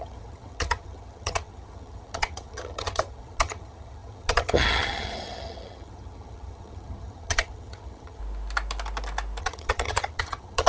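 Typing on a computer keyboard: scattered, irregular key clicks, with a quicker run of keystrokes near the end.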